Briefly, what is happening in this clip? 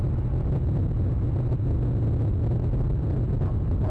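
Steady low wind rumble on an outdoor microphone, with a few short bird calls scattered over it.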